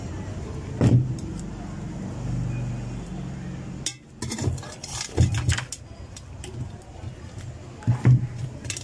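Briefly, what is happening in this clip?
Scattered metallic clicks and clinks of pliers and the churning machine's steel handle bracket being worked loose from the motor housing.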